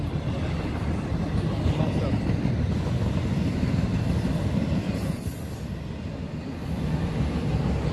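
Double-stack intermodal well cars of a CSX freight train rolling past: a steady low rumble of steel wheels on rail with clatter from the cars, easing briefly about five seconds in.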